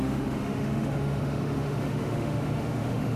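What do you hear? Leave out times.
Cabin sound of a Mitsubishi Fuso Aero Midi MK bus's 6M61 six-cylinder diesel, idling steadily while stopped.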